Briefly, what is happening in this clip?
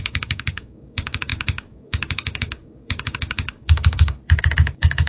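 Mechanical keyboard typing on an aluminium gasket-mount keyboard with lubed KTT Red Wine linear switches and PBT keycaps.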